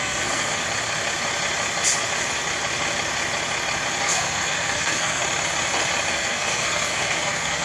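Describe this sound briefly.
Utility bucket trucks idling steadily, with a few short high hisses.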